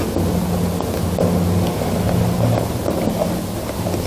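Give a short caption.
Footsteps of someone climbing a stairwell, with many small scattered knocks and rustles over a steady low rumble.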